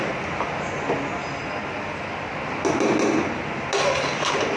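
A steel spoon scraping through cooked rice and knocking against the side of an aluminium cooking pot as the biryani is stirred, with a handful of sharp clinks about three to four seconds in.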